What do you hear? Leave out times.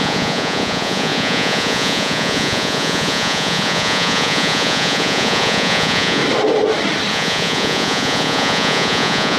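High-pressure water spray from a pressure-washer wand blasting wooden deck boards: a steady, loud hiss.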